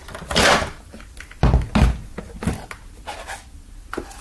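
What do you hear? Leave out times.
Irregular plastic clicks, knocks and rattles as the dust cup of a 2007 Hoover WindTunnel Twin Chamber bagless upright is unlatched, lifted out and clicked back into its housing.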